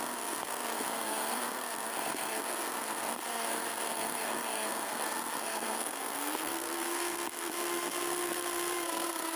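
Stihl FS 250 brushcutter's two-stroke engine idling unattended, running off the last of the fuel mix left in the carburettor after the tank was drained, to empty the fuel system for winter storage. The pitch rises a little about five and a half seconds in, then drops near the end as the engine starts to die from fuel starvation.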